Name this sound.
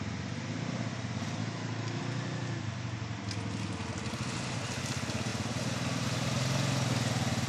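ATV engine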